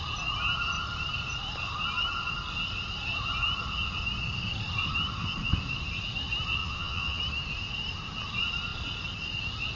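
Night-time nature ambience of insects trilling in a fast, steady chorus, with a lower call repeating in phrases of about a second, over a low rumble. A single soft thump comes about five and a half seconds in.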